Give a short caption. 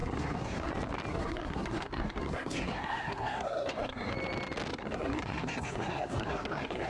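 Wind buffeting the microphone and the rumble of the Goliath steel hypercoaster's train running through its course, with riders letting out long rising-and-falling yells several times.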